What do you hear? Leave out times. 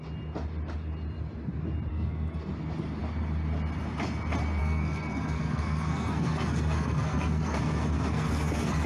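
X 72500 regional diesel railcar passing at speed, its diesel engine droning steadily and growing louder as it comes by.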